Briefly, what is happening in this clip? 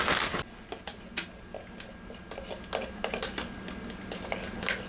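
Kitchen handling sounds: a muffin-mix pouch rustling and its dry mix pouring out in a steady stream that stops abruptly.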